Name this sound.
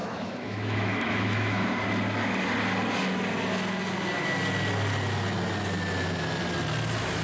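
airplane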